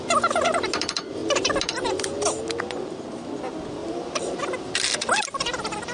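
Socket ratchet clicking in short, quick runs, with a few single metallic clicks, as the nut on a freshly installed front wheel hub is run down. The densest run comes about four and a half seconds in. Faint squeaky chirps sound in between.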